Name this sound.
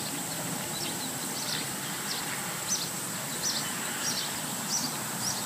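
horse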